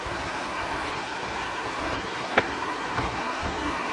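Steady outdoor rushing noise with soft footfalls on a dirt forest trail and light jostling of the camera as a hiker walks.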